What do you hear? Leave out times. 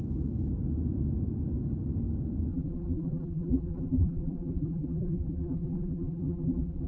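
Steady low rumble of a Boeing 737's jet engines and rushing airflow, heard inside the passenger cabin during the climb after takeoff, with faint steady low hums in it.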